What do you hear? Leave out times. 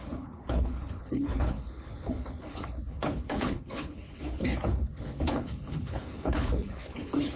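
Footsteps going down a steep wooden staircase: about a dozen irregular knocks of shoes on the wooden treads.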